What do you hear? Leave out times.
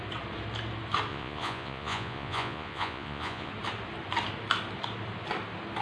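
Crisp, irregular crunching and chewing of raw vegetables and leaves, close to the microphone, over a steady low hum.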